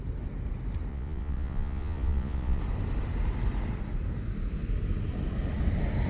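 A car driving over wet cobblestones, its tyre noise swelling steadily as it approaches.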